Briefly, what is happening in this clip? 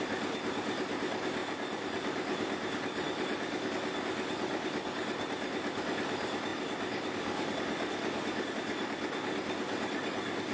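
Antique Townsend 12-25 tractor engine running steadily.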